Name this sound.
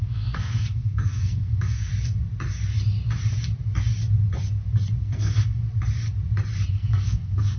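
paintbrush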